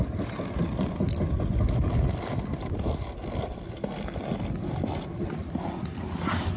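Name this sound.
wind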